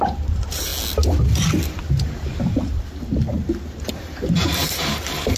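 Water slapping and lapping against the hull of a small boat, with irregular knocks and a steady low wind rumble on the microphone; two brief hissy splashes come about a second in and near five seconds.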